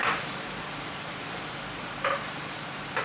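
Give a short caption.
Wooden spatula knocking and scraping against a frying pan as a thin spiced liquid is stirred: a few light, irregular knocks.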